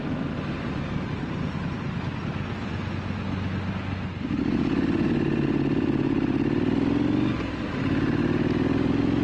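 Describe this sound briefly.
Street scrambler motorcycle engine accelerating through the gears, its pitch rising in each gear and dropping briefly at each upshift.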